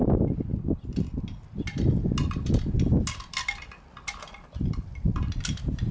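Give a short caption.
Gusts of wind buffeting the microphone, coming and going in loud low rumbles, with scattered light high-pitched tinkling clicks.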